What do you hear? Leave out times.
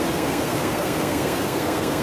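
Steady rushing of a rocky mountain stream, white water pouring over and between boulders in rapids.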